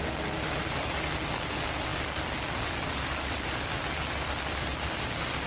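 Steady hiss of rain, with a low truck engine drone faintly underneath.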